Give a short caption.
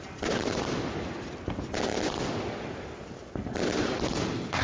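Vuurwerkmania Tournament Box fireworks cake firing.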